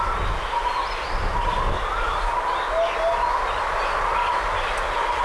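Eurasian hoopoe singing: a soft, low, paired 'hoop-hoop' a little past halfway. Other small birds chirp and warble around it.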